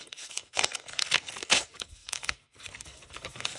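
A paper mailing envelope being torn open and its paper contents handled: a quick, irregular run of rips and crinkles, with a short lull about two-thirds of the way through.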